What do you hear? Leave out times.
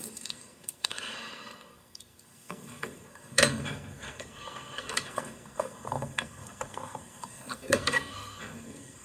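Hand screwdriver driving a small screw into the furnace's sheet metal to mount a replacement limit switch: scattered, irregular clicks and scrapes of metal on metal.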